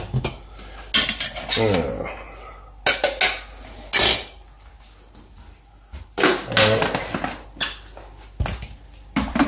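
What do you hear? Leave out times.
Personal blender blitzing roasted vegetables into gravy.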